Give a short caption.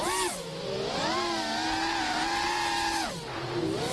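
FPV racing quadcopter's brushless motors and props whining, heard from the onboard camera, the pitch swooping up and down again and again with the throttle.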